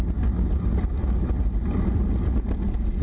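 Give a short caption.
Loud, steady low rumble of wind buffeting and rough-ground vibration on a camera carried on a mountain bike ridden fast over a dirt track, with scattered knocks from bumps.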